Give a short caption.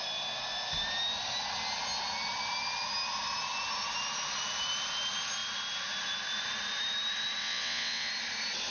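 Bell 412 military helicopter starting up.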